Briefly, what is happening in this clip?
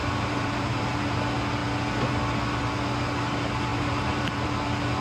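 Miniature hot-air Stirling engine model with a brass flywheel and glass cylinder running steadily on its spirit-lamp flame, giving an even mechanical whirr with a constant hum.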